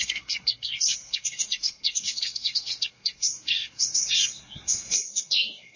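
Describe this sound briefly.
Bird-lure recording of small songbirds, sunbird and bar-winged prinia (ciblek), calling.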